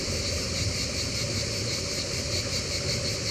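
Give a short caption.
River water running over stones, with insects chirping steadily.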